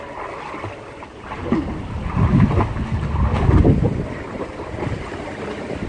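Wind rumbling on the microphone, uneven, with a couple of stronger gusts around the middle.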